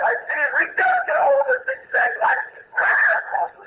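Speech only: a voice talking steadily, thin and boxy as if over a telephone line.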